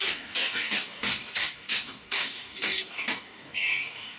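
A regular series of sharp clicks or taps, about three a second, that stops a little over three seconds in, followed by a brief high-pitched tone.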